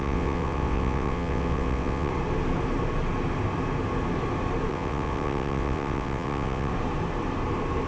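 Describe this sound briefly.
Steady cockpit noise of a jet in flight: an even rush of airflow and engine drone.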